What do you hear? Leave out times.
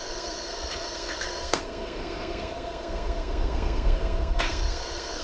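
Jewelry laser welder running with a steady hum, with a few sharp ticks of single laser pulses firing on the ring's prongs.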